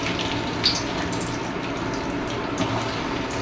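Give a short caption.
Raw potato chips dropped a few at a time into a pan of oil that is not hot yet: soft splashes and light clicks over a steady wet bubbling hiss.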